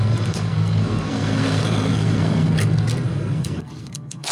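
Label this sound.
motor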